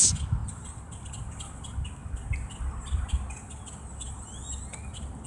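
A flock of grackles calling over and over in short, sharp chips, with a couple of rising whistles near the middle. It is the agitated calling of birds worked up at a person in their territory.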